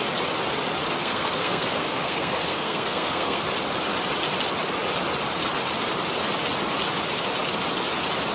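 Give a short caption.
Steady, even hiss like heavy rain falling, with no breaks or distinct drops.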